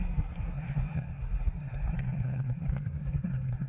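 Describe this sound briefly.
Steady wind rush and tyre noise from a road bike riding at about 20–25 mph, picked up by a handlebar-mounted GoPro, with a deep rumble underneath and a few faint ticks.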